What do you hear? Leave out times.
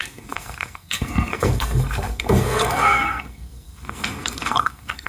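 Close-miked eating of a strawberry shaved-ice dessert (bingsu): chewing and crunching shaved ice and strawberries, with a wooden spoon scraping and scooping up more shaved ice.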